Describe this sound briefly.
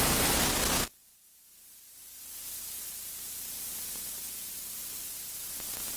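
Loud, steady static-like hiss covering the whole range from low to high.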